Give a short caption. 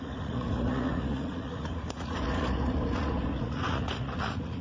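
Engine of a green step van running as the van moves slowly along the street: a steady low rumble with a fine throb. A few short scrapes and clicks sound over it.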